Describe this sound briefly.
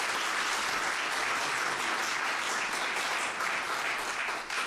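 A small audience applauding.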